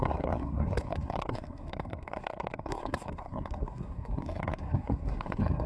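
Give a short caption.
A bicycle being ridden along a tarmac road, heard through a camera mounted on the bike: a steady rumbling rush of rolling and wind noise, broken by many small rattles, knocks and crackles from the mount and the bike over bumps.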